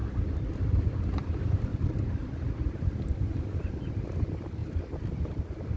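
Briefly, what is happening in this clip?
A vehicle driving along a forest track: a steady low engine and road rumble, with wind buffeting the microphone.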